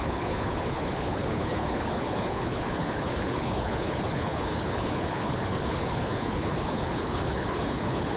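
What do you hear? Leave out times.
Steady rushing noise at an even level.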